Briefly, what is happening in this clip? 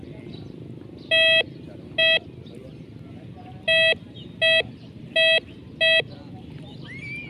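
Metal detector sounding its mid-pitched target tone in eight short, loud beeps at uneven intervals as the coil sweeps over a buried metal target in shallow water. A steady low background noise runs beneath.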